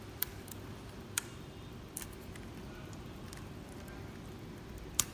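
Small plastic parts of an RC helicopter's tail assembly clicking as they are handled: four short sharp clicks, the loudest near the end, over a steady low hum.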